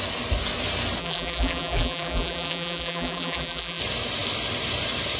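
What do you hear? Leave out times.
Sliced linguiça sausage and garlic sizzling in hot oil in a nonstick pot, a steady hiss.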